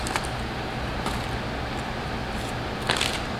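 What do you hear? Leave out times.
Steady background hum with scattered light clicks and rustles from a man eating with his hands and picking up a plastic water bottle to drink.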